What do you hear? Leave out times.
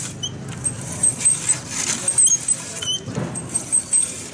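A knife blade grinding against a large cord-driven abrasive sharpening wheel.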